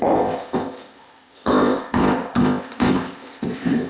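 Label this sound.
reciprocating saw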